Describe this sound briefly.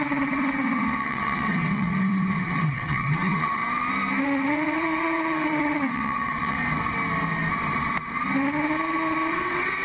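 Autocross car engine heard from inside the cockpit, revving up and dropping back again and again.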